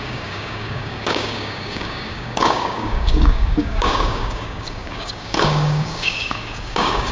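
Tennis serve and rally on a hard court: a tennis ball is struck back and forth by racket strings in about five sharp hits, roughly a second and a half apart.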